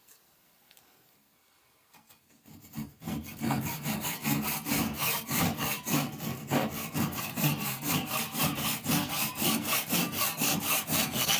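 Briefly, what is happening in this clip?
Hand saw cutting through wood in rapid, even strokes.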